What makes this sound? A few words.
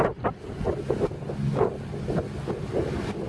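boat engine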